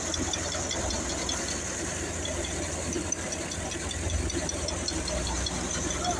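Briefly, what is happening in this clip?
Massey Ferguson 7250 tractor's diesel engine running steadily under load, driving a threshing machine whose drum and fan run continuously as crop bundles are fed in.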